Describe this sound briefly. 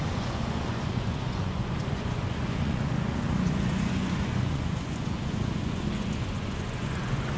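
Street traffic.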